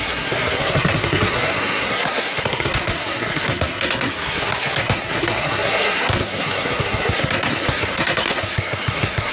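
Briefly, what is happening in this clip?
Many machine guns firing at once in long, overlapping bursts of automatic fire, with a few louder single bangs standing out above the rattle.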